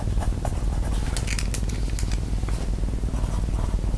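A pen writing on squared paper: light scratching strokes with short pauses between them.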